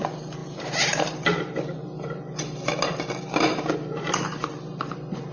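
Non-stick pan and an embossed metal plate knocking and clinking together in several irregular knocks as the pan is turned over onto the plate and lifted off to release a cake.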